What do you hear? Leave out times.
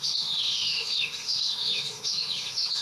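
A flock of small songbirds chirping and twittering continuously, many short, quick, high calls overlapping with no pause.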